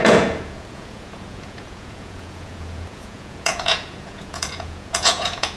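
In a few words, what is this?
hand tools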